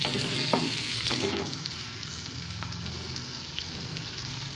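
Food sizzling and crackling steadily in a hot pan, with a few short utensil knocks in the first second or so.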